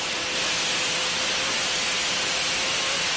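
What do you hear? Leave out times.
Turbocharged 20B three-rotor engine of a drag car running hard at high revs.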